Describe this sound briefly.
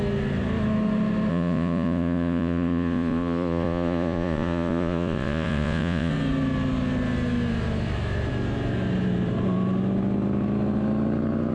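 2007 Yamaha R6's 600 cc inline-four engine at track pace, its pitch rising and falling as it is revved through the gears and backed off for corners. A long climb through the revs ends in a quick gear change, after which it holds a steady high pitch.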